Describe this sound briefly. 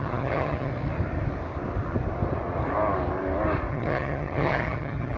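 Motocross bike engines running and revving on the track, their pitch rising and falling as the riders work the throttle.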